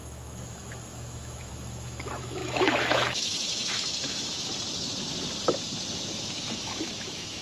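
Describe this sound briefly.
Water lapping and splashing around a fishing kayak.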